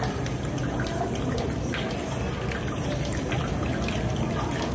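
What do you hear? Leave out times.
Choir imitating rain with tongue clicks and finger snaps.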